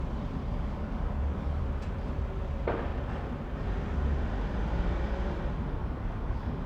Berlin: Vermessungspunkt Friedelstraße / Maybachufer - Klangvermessung Kreuzkölln ::: 24.05.2011 ::: 10:27